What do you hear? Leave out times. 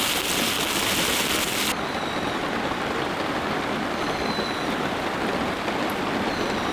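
Steady rain in thick drops falling on a camping tarp, a constant hiss.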